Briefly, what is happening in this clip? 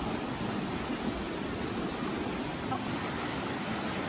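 Swollen, fast-flowing mountain river rushing over rapids: a steady, even rush of water noise.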